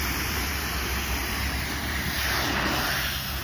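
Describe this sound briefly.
Hot-water pressure washer lance spraying a high-pressure jet onto concrete paving slabs to strip off chewing gum.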